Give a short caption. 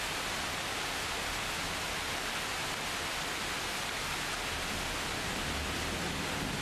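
Heavy thunderstorm rain falling steadily, a dense even hiss.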